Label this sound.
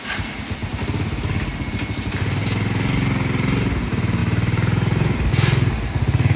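motorcycle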